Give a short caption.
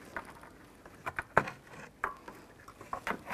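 Plastic air diverters being worked into place beside a car's radiator and A/C condenser by gloved hands: scattered clicks, taps and rustles.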